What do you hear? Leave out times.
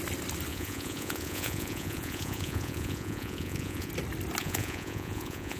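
Muddy water sloshing and dripping, with wet mud squelching underfoot and a bamboo basket being handled, over a steady low rumble.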